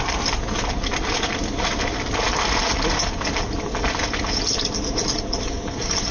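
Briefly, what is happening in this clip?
Pot of pasta water boiling on a small camp stove: a steady bubbling hiss with scattered clicks and rustles from handling at the pot.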